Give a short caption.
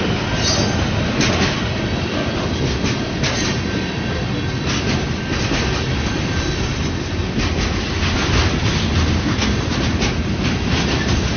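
Freight cars of a CPKC manifest train rolling past close by: a steady rumble of steel wheels on rail, broken by repeated sharp clicks and clatter as the wheelsets cross rail joints.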